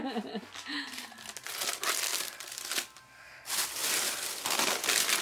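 Crinkly plastic snack bags rustling as they are handled and packed into a small basket, in two bouts with a short pause between them.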